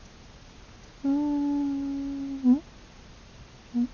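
A woman humming a single steady note with closed lips, a thinking "hmm" lasting about a second and a half that lifts briefly in pitch as it ends; a very short second hum follows near the end.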